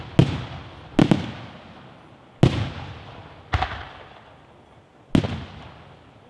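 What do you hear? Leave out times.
Aerial firework shells bursting: a string of sharp bangs at uneven intervals, some in quick pairs, each trailing off in a fading echo.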